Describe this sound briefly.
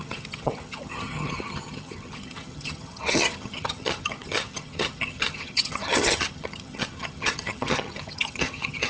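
Close-miked eating sounds from a bowl of beef and pork rice soup with thin noodles: wet chewing and small mouth clicks throughout.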